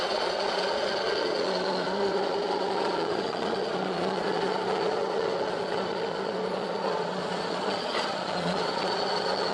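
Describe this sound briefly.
Crawler bulldozer's diesel engine running steadily under load as it pushes earth, with the clatter of its steel tracks.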